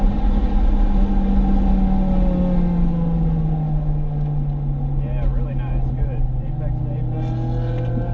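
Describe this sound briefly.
Acura RSX Type-S's K20 2.0-litre four-cylinder engine pulling hard on track, heard from inside the cabin.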